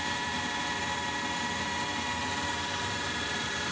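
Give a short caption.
CNC lathe spindle starting a cycle on a brass primer module.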